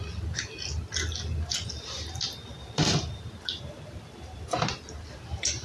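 A few faint, scattered clicks and knocks of a plate being handled on a table, the loudest a sharp knock about two and a half seconds in as it is picked up.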